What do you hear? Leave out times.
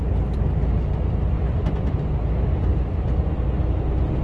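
Steady drone inside the cab of a Mercedes Actros HGV cruising at motorway speed: low engine hum mixed with tyre and road noise.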